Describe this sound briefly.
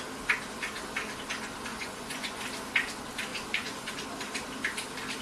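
Light, irregular clicks and taps of small plastic parts being handled and worked at a tabletop.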